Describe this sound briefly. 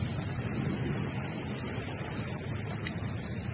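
Heavy rain and hail pelting the ground in a steady, dense hiss.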